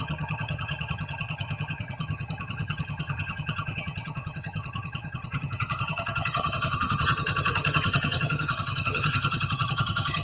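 Old Kubota engine on a two-wheel hand tractor running steadily with a rapid, even putter while it pulls a moldboard plow through a flooded rice field. The engine is working under the load of plowing.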